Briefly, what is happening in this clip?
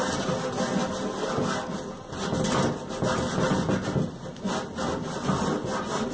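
Coarse scouring pad scrubbed back and forth against the rusty painted metal of an old bread box, a continuous scraping of short uneven strokes as the rust is rubbed off.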